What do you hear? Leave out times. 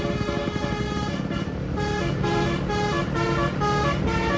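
Basuri telolet horn on a Tunggal Jaya 'Kids Panda' tour bus playing.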